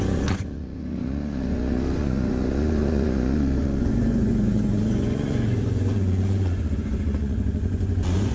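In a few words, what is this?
ATV engine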